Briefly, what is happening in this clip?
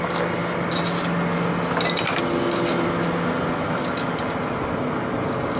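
Scattered scrapes and clicks of hands and a tool working at the grill's retaining screws from underneath.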